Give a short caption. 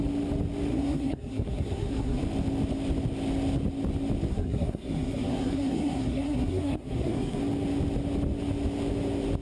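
Evinrude 150 two-stroke outboard running at a steady speed, towing a water-skier, with the rush of the boat's wake and wind underneath.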